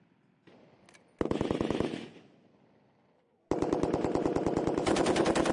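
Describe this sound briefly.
M240 belt-fed 7.62 mm machine-gun fire.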